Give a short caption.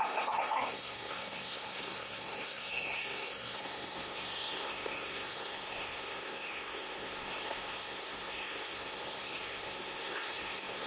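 Steady, high-pitched drone of insects in several layers at once.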